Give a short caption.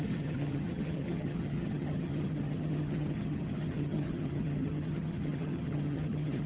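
Cabin noise inside a Boeing 787-8 taxiing, heard from a seat over the wing: a steady low engine rumble and hum with no rise in power.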